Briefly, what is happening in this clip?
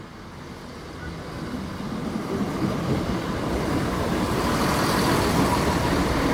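Class 170 Turbostar diesel multiple unit approaching and passing close by.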